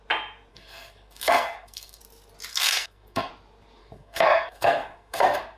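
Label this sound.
knife chopping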